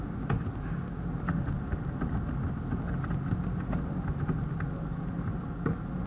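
Computer keyboard and mouse clicks, a few scattered taps with one sharper click about five and a half seconds in, over a steady low hum.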